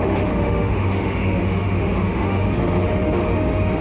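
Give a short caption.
Interior running sound of a JR E235-1000 series electric train: a steady rumble of wheels on rail with faint steady tones from the Mitsubishi full-SiC VVVF inverter and traction motors.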